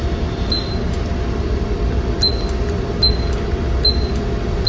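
Steady low rumble of a ship's bridge with the vessel underway, with a faint short high tick about once a second.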